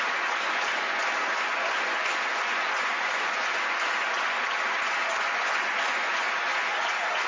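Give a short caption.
Audience applauding steadily, many hands clapping at once in a dense, even patter.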